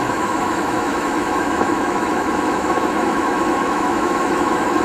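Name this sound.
firework fountain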